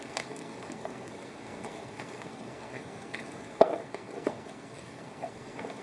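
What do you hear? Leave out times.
Plastic bag of baby carrots crinkling as it is handled over a plastic colander.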